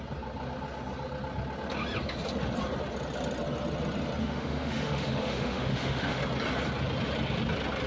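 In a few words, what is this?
dump truck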